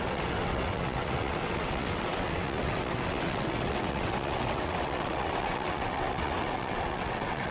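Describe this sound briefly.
A freight train of tank wagons running through the station.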